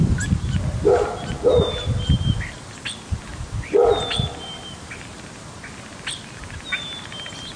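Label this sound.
dog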